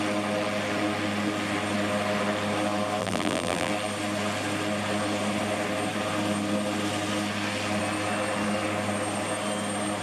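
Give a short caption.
Eurocopter AS332L1 Super Puma helicopter running on the ground during start-up: its twin turboshaft engines whine steadily while the main and tail rotors turn.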